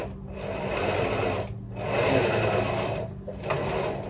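Oil paintbrush scrubbing paint across a canvas in repeated strokes. Each stroke lasts about a second, with a short pause between, about four in all.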